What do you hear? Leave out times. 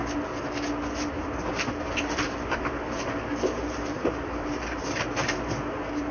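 Scattered light clicks and taps of hands handling an LG LCD TV's metal backlight chassis, its LED strips and test wires, with a few sharper knocks, over a steady low hum.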